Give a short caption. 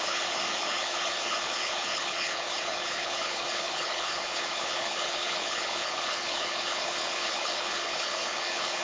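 iTeraCare terahertz wand's built-in fan blowing steadily, a hair-dryer-like whirr with a steady hum.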